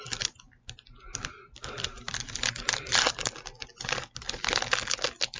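Foil Pokémon TCG booster pack wrapper crinkling and being torn open by hand: a rapid run of crackles, with a short lull about half a second in.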